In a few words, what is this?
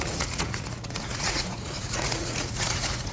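paper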